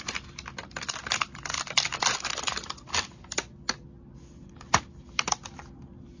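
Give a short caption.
Thin clear plastic takeaway clamshell box being opened and handled by hand.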